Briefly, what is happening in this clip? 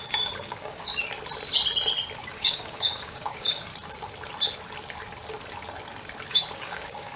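Several songbirds singing and calling over a steady rushing creek: quick trills and chirps.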